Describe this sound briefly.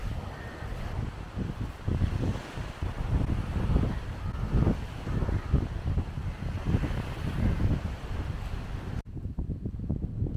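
Wind buffeting the microphone over small waves washing onto a sandy shore, with gusts coming and going.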